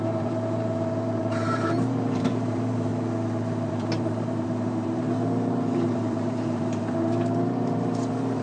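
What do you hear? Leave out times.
Volvo excavator's diesel engine running steadily, heard from inside the cab, its drone wavering slightly in pitch at times as the machine is worked. A few sharp clicks or knocks cut through.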